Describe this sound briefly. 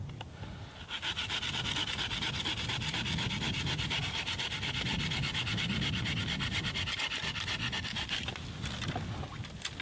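Bahco Laplander folding saw cutting through a dead branch an inch or two thick.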